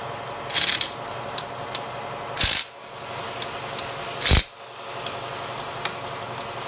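Milwaukee cordless impact driver running in three short bursts, about one, two and a half and four and a half seconds in, driving the screws that fasten an electric motor to its mount plate. Light clicks come between the bursts.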